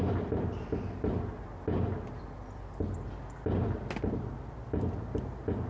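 Repeated irregular banging and knocking, over a dozen sharp knocks at roughly two a second, each dying away quickly: a farm gate or door banging.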